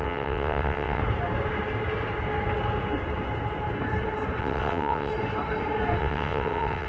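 Chuo Line Special Rapid electric train running into a station, heard from just behind the driver's cab: a steady rumble of wheels on rail with a steady whine over it, and two sharp rail-joint clicks near the start.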